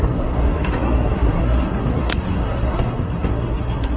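Steady low rumble of a vehicle inspection hall, with a few sharp clicks or knocks, the loudest a little past the middle.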